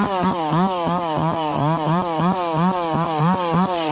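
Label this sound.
chainsaw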